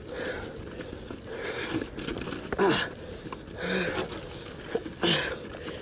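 Mountain biker breathing hard and rhythmically while riding, a heavy breath about every second or so. A couple of the exhales end in a short falling grunt.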